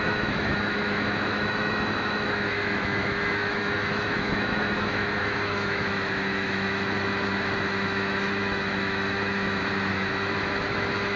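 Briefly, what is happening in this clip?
HobbyZone Champ RC plane's small electric motor and propeller whining steadily at a held pitch, heard close from a camera on the airframe, with rushing wind noise over the microphone.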